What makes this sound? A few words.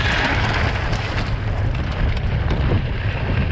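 mountain bike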